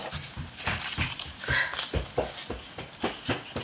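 Irregular light knocks and taps, a few each second.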